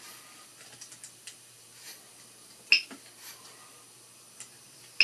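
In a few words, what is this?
clicks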